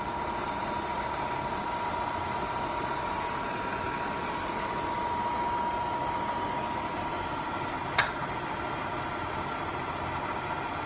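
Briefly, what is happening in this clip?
A machine running steadily with a constant high whine over a broad hum.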